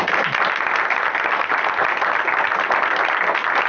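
Audience applauding: many people clapping, starting abruptly with a loud burst and then holding steady.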